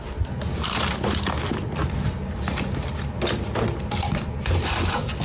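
Hands scooping and packing moist potting mix into small plastic pots. Irregular rustling and scraping of the soil with light clicks, coming in a few clusters, busiest in the second half.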